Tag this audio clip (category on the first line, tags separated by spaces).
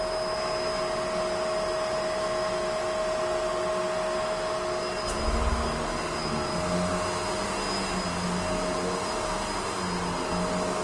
Sound effects > Objects / House appliances
distance home run turn-off turn-on vacuum vacuum-cleaner